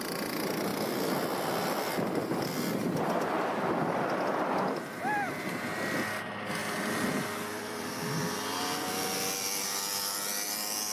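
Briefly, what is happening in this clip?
Small motorized-bicycle kit engines running under way, their pitch rising and falling with the throttle, with wind rushing over the microphone.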